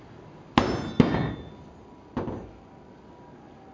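A long metal bar is rammed down onto a truck's cargo-bed floor, giving sharp metallic clangs with a short ring: two strikes close together about a second in, then a lighter third a second later.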